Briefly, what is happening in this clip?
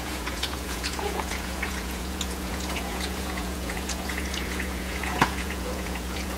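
Australian Shepherd puppies lapping and smacking at wet puppy mush in a metal tray: a faint, irregular patter of small wet clicks and licks.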